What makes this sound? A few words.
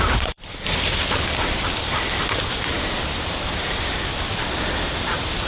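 dog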